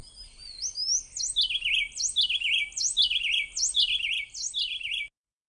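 Recorded canebrake wren duet played back over a video call. The adult pair and a juvenile female alternate high sweeping notes with lower answering notes at a steady pace, giving a clear staccato; the juvenile's part now coincides with her mother's. It starts with a click and cuts off suddenly near the end.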